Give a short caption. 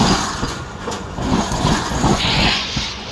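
Freight train wheels rolling past right beside the rail, steel wheels clacking and knocking over the track in quick succession.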